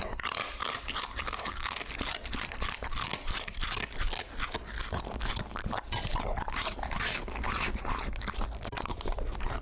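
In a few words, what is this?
dog chewing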